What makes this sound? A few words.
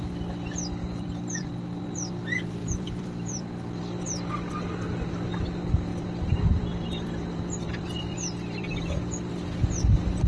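bird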